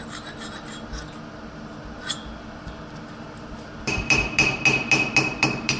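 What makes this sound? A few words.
hammer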